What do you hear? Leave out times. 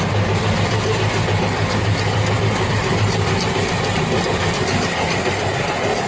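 Wire harness braiding machine running just after start-up: a fast, dense, steady clatter of its bobbin carriers circling the braiding track.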